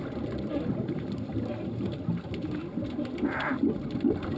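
Underwater sound on a dive among sea lions: a steady low rumble of water. About three and a half seconds in comes a short hiss, followed by a run of short, loud low pulses a few tenths of a second apart.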